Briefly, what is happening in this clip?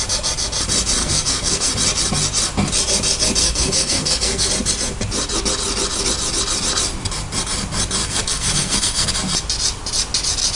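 Charcoal sticks scratching and rubbing across medium-surface drawing paper in quick repeated strokes, with brief pauses between passes.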